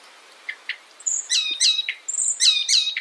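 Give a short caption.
Icterine warbler singing: fast, varied phrases of quickly repeated high notes and chattering trills.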